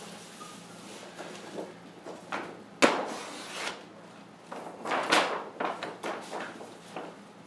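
Large sheets of paper being handled: rustling and swishing as they are lifted and turned, with a sharp knock about three seconds in.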